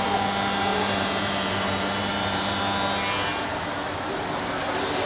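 Spindle of a 5-axis CNC working centre routing solid wood: a steady cutting noise over a constant hum. About three and a half seconds in the hum drops away and the cutting noise thins, and near the end the sound cuts out abruptly for a moment.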